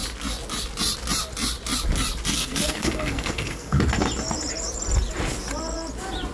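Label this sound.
spray bottle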